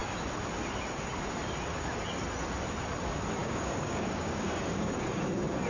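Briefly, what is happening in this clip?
Insects singing in a steady, high-pitched, unbroken drone.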